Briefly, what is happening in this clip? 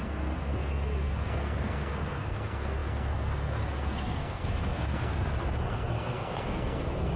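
Boat motor running on the water, with wind buffeting the microphone.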